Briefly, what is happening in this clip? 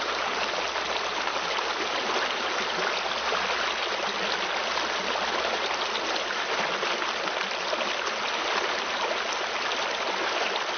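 A stream flowing, a steady rushing of water that holds an even level throughout.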